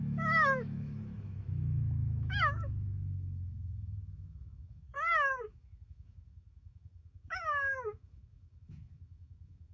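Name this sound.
cheetah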